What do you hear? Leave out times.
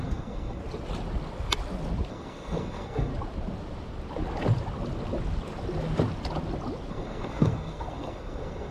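Wind buffeting the microphone and sea water washing around a small boat.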